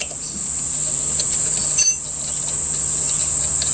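Steady high-pitched whine in the workshop background, with one short ringing metal clink about two seconds in.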